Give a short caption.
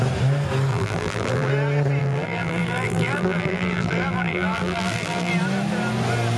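Several folkrace cars racing flat out, their engines revving hard. Many overlapping engine notes rise and fall in pitch as the cars accelerate and change gear through the bend.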